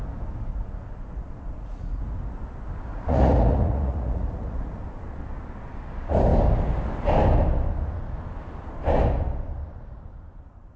Normandie, France - Pont de Normandie
The Normandie bridge, recorded inside the bridge. This is an extreme environment, with an exacerbated violence. A lot of trucks are driving fast, doing huge impacts on the bridge structure. This bridge is very big and an interesting place to record.
21 July